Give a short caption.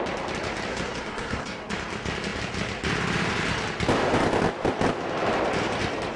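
Firework cake firing a fan of comets in quick succession.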